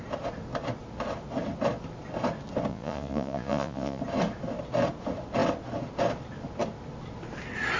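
Hand-twisted bevelling tool scraping and cutting into a hole in a plastic model-ship deck, a run of short rasping strokes about two a second that stop near the end. The hole is being bevelled and widened because a part is too tight to go in.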